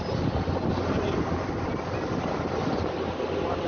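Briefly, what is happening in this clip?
Roll-on/roll-off ferry's diesel engines running with a steady low rumble as the ship comes in to berth.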